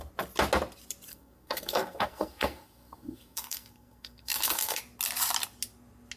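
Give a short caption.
Plastic bags and packaging crinkling and rustling in irregular bursts, mixed with clicks and knocks of plastic containers being picked up and set down, over a faint steady hum.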